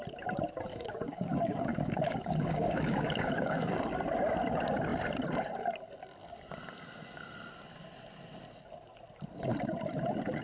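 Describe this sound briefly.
Scuba diver breathing through a regulator underwater.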